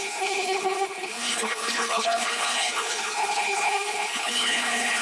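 Router motor on a homemade CNC machine, spinning a wide surfacing bit as the table moves beneath it to flatten a high spot in the plywood table. It makes a steady whine whose pitch shifts slightly a few times as the cut loads it.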